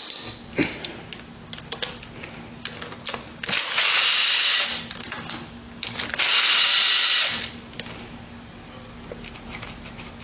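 Cordless drill-driver running in two bursts of about a second each, a few seconds apart, spinning out the two 12 mm mounting bolts of a motorcycle's front brake caliper. Light clicks of the socket and tools come before and between the bursts.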